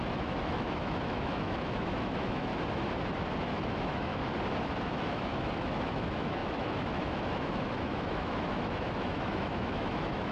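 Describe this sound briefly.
Undine Falls, a tall tiered waterfall, pouring in a steady, unbroken rush of falling water.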